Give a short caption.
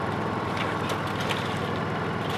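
A steady low engine hum, as of an engine idling, with a few faint clicks over it.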